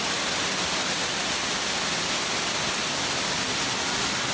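Steam hissing from a steam train: a loud, steady hiss without a break.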